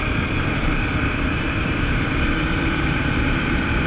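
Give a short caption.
ATV engine running steadily under way on a dirt trail, heard from the rider's seat.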